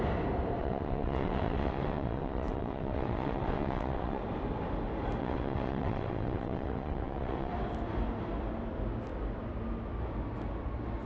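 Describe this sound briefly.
R160 subway train pulling into the station: a steady rumble of wheels on the rails with scattered clicks, slowly easing off.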